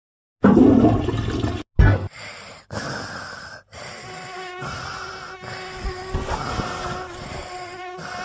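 A toilet flush, a loud rush of water lasting about a second, ends in a short thump. Then comes a steady, thin insect buzz like a mosquito or fly, broken by a few brief pauses.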